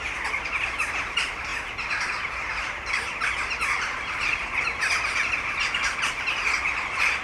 Lithuania, Utena, Crows in the evening
chattering city crows